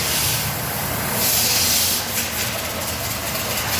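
Car workshop background noise: a steady hiss over a low rumble, with the hiss swelling louder for about half a second midway.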